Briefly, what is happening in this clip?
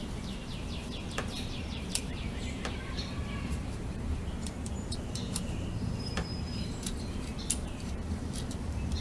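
Small birds chirping in short bursts over a low steady background rumble, with a few sharp light clicks as the brake cable is fitted into the bike's combined shifter and brake lever.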